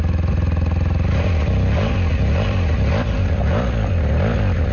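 BMW R 1250 GS boxer twin running through a new Jekill and Hyde Nomad exhaust in its quietest valve mode. It idles steadily at first, then from about a second and a half in the throttle is blipped repeatedly, the revs rising and falling in quick succession. The tone is a little deeper and more throaty than stock, with a rasp.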